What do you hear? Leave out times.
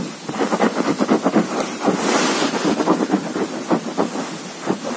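A fabric bedspread being scratched and rustled in quick, irregular strokes as a tabby cat is played with on it.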